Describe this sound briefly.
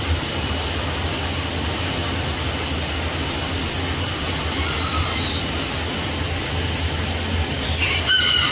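Steady outdoor background noise with a low hum and a thin, constant high-pitched whine.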